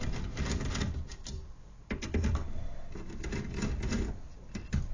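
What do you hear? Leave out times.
Irregular clicks, knocks and rattles of a sheet-metal chassis frame and circuit boards being handled and unscrewed with a screwdriver on a workbench, with several louder thuds.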